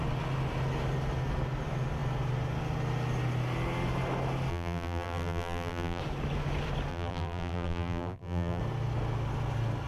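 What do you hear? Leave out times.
Snowmobile engine running steadily under way, heard from a camera mounted on the sled.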